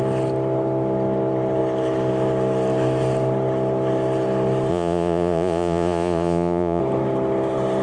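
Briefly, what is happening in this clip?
Small fishing boat's motor running steadily under way at an even pitch.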